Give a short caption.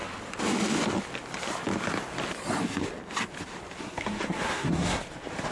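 Gear bags and dry bags rustling and being shifted around in a pickup's canopy-covered bed, with frequent knocks and thumps as things are moved.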